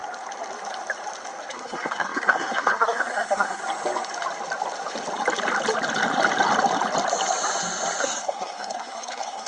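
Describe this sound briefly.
Scuba diver breathing through a regulator underwater.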